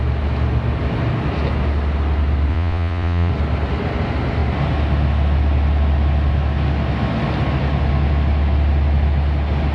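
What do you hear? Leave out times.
Flood pumping station's pumps running, a steady low drone under a constant wash of noise, as they push floodwater out through large discharge pipes.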